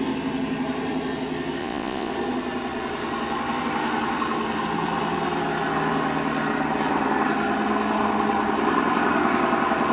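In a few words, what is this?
model truck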